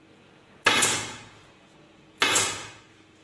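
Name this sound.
staple gun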